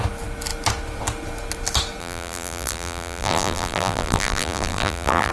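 Light clicks, taps and paper rustle from paper craft pieces being handled while foam adhesive dots are peeled from their backing sheet and pressed on. Several sharper taps stand out, the loudest about five seconds in.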